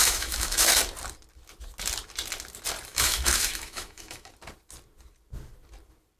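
A foil pack of Panini Donruss basketball cards torn open and crinkled by hand, crackling in bursts through the first few seconds. The sound thins to a few soft rustles and clicks as the cards come out of the wrapper, then dies away.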